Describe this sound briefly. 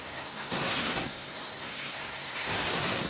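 Han's Laser P6018D tube laser cutting machine cutting a hollow tube.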